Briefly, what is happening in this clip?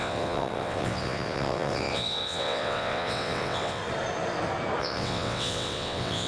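Basketball game sounds in a large, echoing gym: a ball bouncing on the hardwood court, mixed with players' and spectators' voices and scattered short high squeaks throughout.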